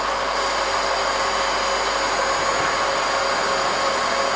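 Grindex BSB 500 PLC external cylindrical grinder grinding a steel shaft under flowing coolant. It makes a steady, even grinding rush with a few faint steady tones.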